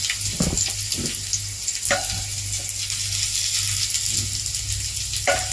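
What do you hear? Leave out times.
Rendered chorizo fat frying faintly in a pan, a steady soft sizzle, with a few light knocks of a wooden spoon as the chorizo is lifted out into a bowl.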